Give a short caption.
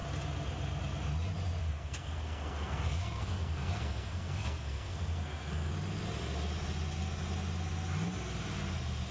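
1950 Chevy pickup's engine idling and being revved up and down again and again, which spins the engine-driven compressor to refill the air-ride tank.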